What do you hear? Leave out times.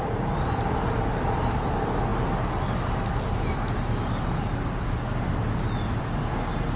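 Steady outdoor background noise with a low hum, and scattered faint high chirps of small birds.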